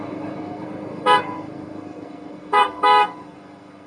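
Car engine idling while a car horn honks three times: one short toot about a second in, then two more close together near three seconds, the last a little longer. The engine sound fades away toward the end.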